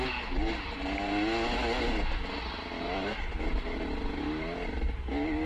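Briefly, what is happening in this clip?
Dirt bike engine revving up and down repeatedly as the bike rides a twisting trail.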